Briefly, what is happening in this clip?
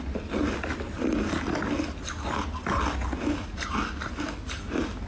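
Crunching of carbonated ice.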